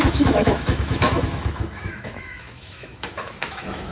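Honda CD70 motorcycle's small single-cylinder four-stroke engine running with a quick, even putter, fading away over the first two seconds as the bike pulls off; then only faint background with a few light clicks.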